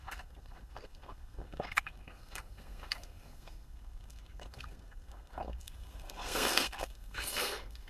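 Close-miked chewing of a thick toasted cheeseburger, with many small wet mouth clicks and smacks. Near the end come two louder, longer crunching sounds as another bite is taken.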